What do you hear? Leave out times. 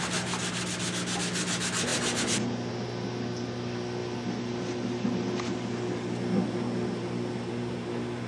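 Hand sanding of a fiberglass repair on a Laser daggerboard tip with folded 220-grit sandpaper.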